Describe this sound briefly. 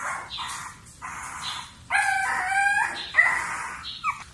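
Young beagle puppies whining and yelping.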